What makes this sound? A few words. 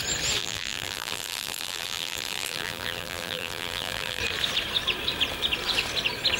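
banana leaves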